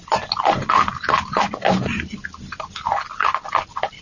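Close-up biting and chewing of brittle, dry clay-like squares: a quick string of crisp crunches, strongest in the first two seconds, then quieter chewing crunches.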